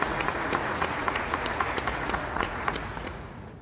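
Audience applauding, the clapping dying away over the last second.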